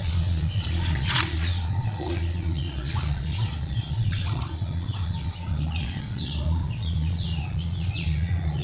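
Birds chirping over and over, many short falling chirps, over a steady low hum.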